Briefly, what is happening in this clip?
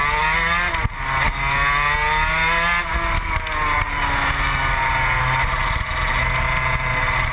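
Yamaha TZ250 two-stroke twin engine of a 250 gearbox superkart at race speed, heard onboard.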